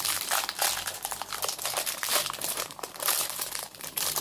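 A chocolate bar's wrapper crinkling in the hands as it is pulled open, a quick, irregular run of crackles.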